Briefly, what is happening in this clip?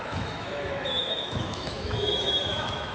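Indoor volleyball play on a hardwood court in a large, echoing hall: sharp slaps of the ball being hit, short squeaks of shoes on the wooden floor, and players calling out.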